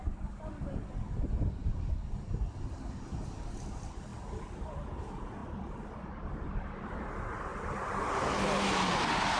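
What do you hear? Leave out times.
Road noise of a moving car.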